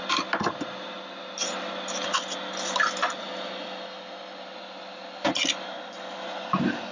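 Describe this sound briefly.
Steady hum of a Robo R1+ 3D printer with scattered sharp clicks and knocks of a hard ABS plastic print being handled and lifted off the printer's glass bed.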